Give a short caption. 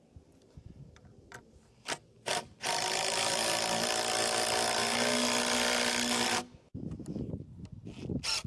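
A power driver sinking long screws into 2x6 rafter lumber.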